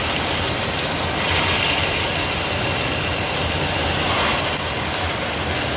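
Raw meatballs frying in hot olive oil in a pot: a steady, dense sizzle and crackle, with a brief louder flare of sizzling about four seconds in.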